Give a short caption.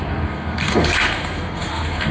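Platform stiletto heels knocking on a tiled floor as the wearer shifts and turns in place: about ten scattered sharp clacks.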